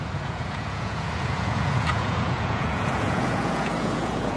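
Jeep Wrangler JKU Rubicon driving slowly through snow toward and past the camera, its engine and tyres making a low rumble that grows louder and is strongest about two seconds in.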